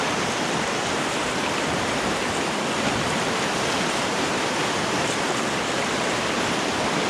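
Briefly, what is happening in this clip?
Whitewater of a river rapid rushing steadily and loudly, heard close up from a kayak sitting in the rapid.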